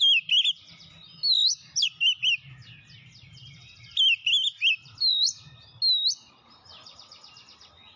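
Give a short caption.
Oriental magpie-robin (kacer) singing loudly in rapid bursts of short, sharp whistled notes, phrase after phrase with brief pauses between them, mixed with harsher buzzy notes.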